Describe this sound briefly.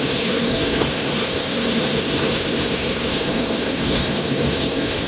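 Chicken, noodles and vegetables frying in a wok on high heat: a steady, loud sizzle.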